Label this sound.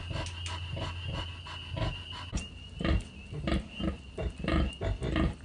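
pig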